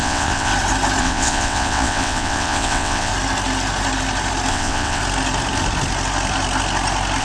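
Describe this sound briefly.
Kubota MU4501 tractor's diesel engine running steadily under load while it drives a rotary tiller through the soil, a continuous even drone.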